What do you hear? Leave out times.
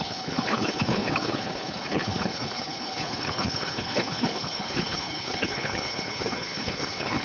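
Motorcycle travelling at steady freeway speed, heard through a bike-mounted dashcam.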